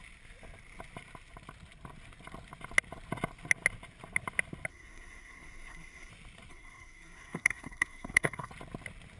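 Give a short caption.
Mountain bike rolling fast down a gravel track: a steady rumble of tyres on the loose surface with frequent sharp clicks and rattles from the bike.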